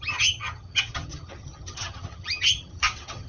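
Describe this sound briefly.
Javan mynas calling.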